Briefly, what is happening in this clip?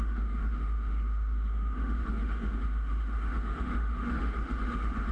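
Robinson R22 helicopter heard from an outboard-mounted camera: its piston engine and rotors make a steady, loud drone with a fixed hum. A heavy low rumble of wind buffets the microphone in the rotor downwash.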